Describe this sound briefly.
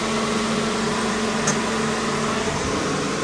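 Steady electrical hum and whir from running equipment, with several steady tones.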